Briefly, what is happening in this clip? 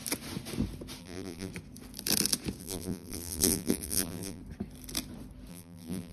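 Irregular rustling, crinkling and tapping from hands handling leather sneakers and their paper stuffing, in uneven spells with louder patches. A faint steady low hum runs underneath.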